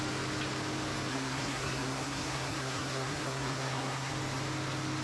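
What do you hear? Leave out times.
Case IH 1680 combine's diesel engine running steadily while harvesting corn, a constant low hum over a wash of machine noise.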